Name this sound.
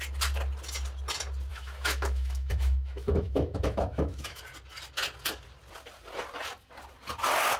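trowel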